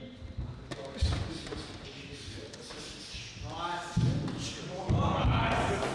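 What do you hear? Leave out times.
Thuds of gloved punches and kicks landing and bare feet hitting a wooden floor during sparring, echoing in a large hall, with voices in the room.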